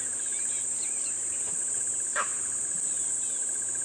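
Steady high-pitched insect chorus of African bush insects, with a faster pulsing trill lower down and small bird chirps. One short sharp call stands out about halfway through.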